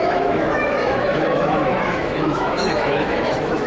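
Steady background chatter of many people talking at once, no single voice standing out, in a busy indoor shop.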